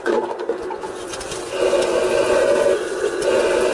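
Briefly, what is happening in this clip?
Dishes and utensils clinking and clattering as they are washed.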